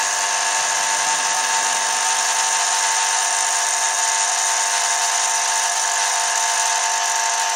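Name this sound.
lamp ballast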